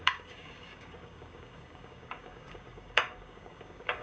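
A wooden spoon and a metal mess tin clacking as slices of spam are scraped out into a pot of stew: a few sharp knocks, the loudest about three seconds in.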